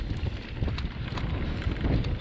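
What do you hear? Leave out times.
Mountain bike descending a dry dirt trail: wind buffeting the microphone over the tyres rolling on loose dirt, with frequent small rattles and clicks from the bike.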